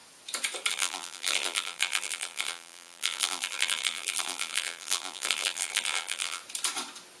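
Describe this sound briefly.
Typing on a custom 60% mechanical keyboard with clicky Gateron Green switches and round typewriter-style keycaps. It is a fast, dense stream of sharp clicks, broken by a few short pauses.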